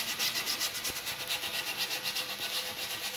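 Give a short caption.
Sandpaper rubbed by hand along a bare wooden walking stick in quick back-and-forth strokes.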